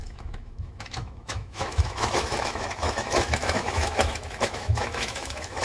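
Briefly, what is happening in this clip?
A zip-top plastic bag holding chicken pieces and flour being shaken hard to coat the chicken.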